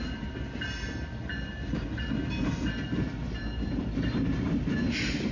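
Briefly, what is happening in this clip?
EMD diesel locomotives rolling slowly past with their engines running in a steady low rumble.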